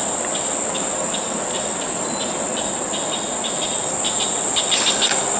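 Insects chirping in the grass: a steady high-pitched trill with quicker, repeated chirps just below it that get busier toward the end. A few faint rustles of plastic packaging come near the end.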